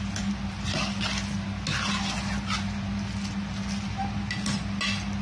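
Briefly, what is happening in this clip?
Steel spatula stirring and scraping chicken pieces through thick fried masala in a metal pot, coating the chicken with the masala, with sharp clinks against the pot.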